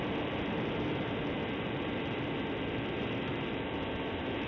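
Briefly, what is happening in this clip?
Scratch-built foam RC plane's motor and propeller running steadily in flight, heard through the onboard camera's microphone as a loud, even drone mixed with wind rush.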